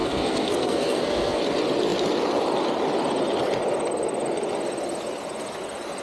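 Garden-scale model train running along its track, heard from aboard one of its cars: a steady rolling rumble of wheels on the rails that eases off somewhat over the last couple of seconds.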